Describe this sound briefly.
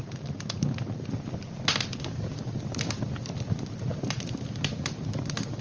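Wood fire burning in a fireplace.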